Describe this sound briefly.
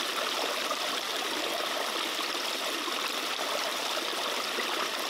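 Small rocky stream running and trickling over stones: a faint, steady water sound.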